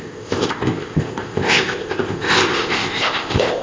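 Cardboard box flaps and inner cardboard packaging being handled: scraping and rustling of cardboard with a few light knocks.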